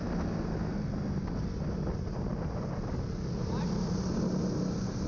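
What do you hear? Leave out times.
Single-cylinder KTM RC sport bike engine pulling under way.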